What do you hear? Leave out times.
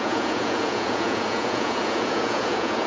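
Steady rushing noise of a truck assembly plant floor, with a faint machinery hum.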